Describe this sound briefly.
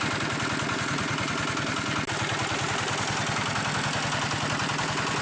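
Engine of a large water pump running steadily with a rapid, even firing beat as it draws water out of a lake.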